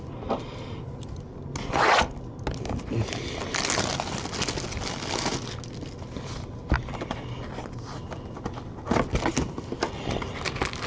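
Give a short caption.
A jumbo box of trading-card packs being torn open and its wrapped packs handled.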